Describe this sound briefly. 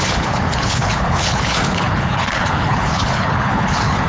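Irregular footsteps on a path strewn with dry fallen leaves, over a steady low rumble.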